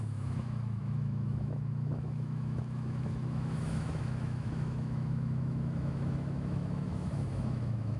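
Subaru WRX's turbocharged flat-four engine running steadily under way, heard from inside the cabin over tyre and road noise.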